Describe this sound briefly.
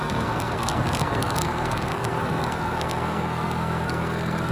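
Motorcycle riding in city traffic: the engine runs at a steady speed amid road and traffic noise.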